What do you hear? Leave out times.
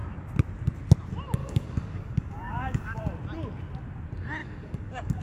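Footballs being kicked on a grass pitch.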